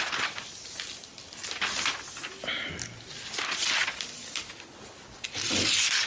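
Soft rustling and handling of paper pages, with a few light clicks and a longer rustle about six seconds in.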